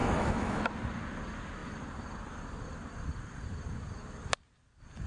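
A plastic wiffle ball bat hitting a wiffle ball: one sharp crack about four and a half seconds in, over steady cricket chirping. A low rumble fades out within the first second.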